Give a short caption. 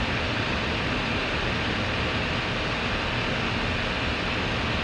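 Steady, even background hiss with a faint thin hum, with no distinct events.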